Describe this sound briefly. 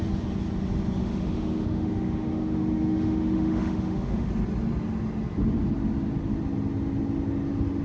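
Lamborghini Aventador's V12 engine heard from inside the cabin while driving, a steady drone over road and tyre noise.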